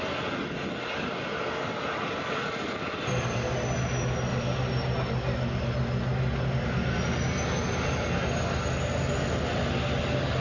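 Steady engine drone mixed with rushing noise. It changes abruptly about three seconds in to a louder, steady low hum with a faint high whine that drifts in pitch.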